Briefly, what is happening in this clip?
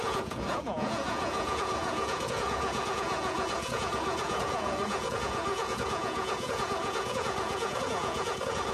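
1952 Chevy dump truck's straight-six engine cranking over on the starter without catching after sitting about 43 years.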